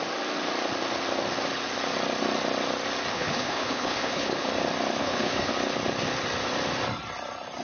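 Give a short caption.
Sewing machine running fast, stitching free-motion embroidery through fabric held in a hoop, its whine rising and falling with the speed.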